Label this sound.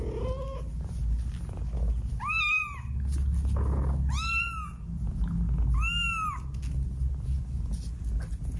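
kitten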